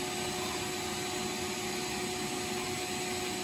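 Vacuum cleaner running steadily with a constant whine, its hose wand sucking dust off a hearth floor.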